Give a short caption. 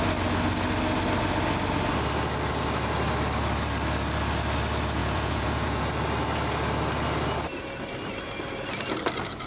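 John Deere loader tractor's engine running steadily while driving, heard close from on the tractor.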